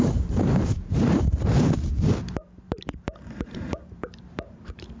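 A small paintbrush is stroked across the microphone in repeated sweeping strokes, making a loud, close-up rustling scratch. About two and a half seconds in the brushing stops and soft, scattered clicks follow.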